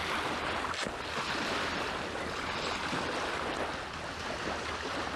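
Small waves lapping on a sandy shoreline at the water's edge, with one sharp click about half a second in.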